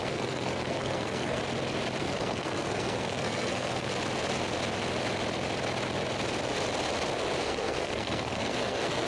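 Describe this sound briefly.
Motorcycle engine running steadily at a constant road speed, heard from the handlebars, with wind rushing past the microphone.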